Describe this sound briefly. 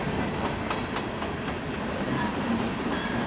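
Empty open-top coal hopper cars of a freight train rolling past, their wheels clicking and clacking over the rail joints in a steady stream.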